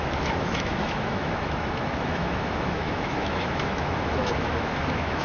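Steady urban traffic noise: an even, unbroken rumble and hiss with no sudden events.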